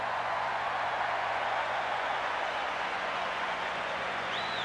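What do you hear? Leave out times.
Audience applause.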